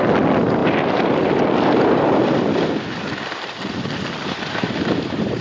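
Wind rushing over the microphone of a camera carried by a skier moving downhill, mixed with skis hissing and scraping over packed snow. It eases about two and a half to three and a half seconds in, then picks up again, with a brighter hiss near the end.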